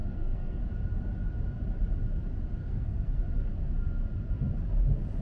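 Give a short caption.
TTC Line 2 subway train running along the track, heard from inside the car: a steady loud rumble of wheels and motors.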